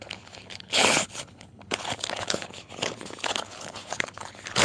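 A USPS cardboard mailer being torn open and its packaging handled: tearing, crinkling and rustling of cardboard and paper in irregular bursts, loudest about a second in and again near the end.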